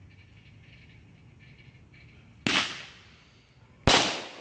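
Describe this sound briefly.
Legend Fireworks 'Bad Like Crab' consumer firework cake firing.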